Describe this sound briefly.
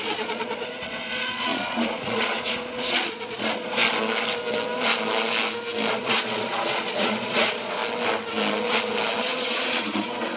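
JR Forza 450 radio-controlled helicopter in flight, its main rotor and drive running with a steady whine and a high tone, the sound wavering as it manoeuvres on a ±10° collective pitch setup.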